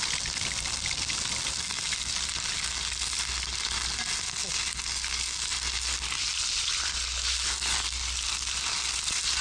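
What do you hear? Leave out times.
Sliced pork sizzling steadily in hot oil in a steel wok over a wood fire.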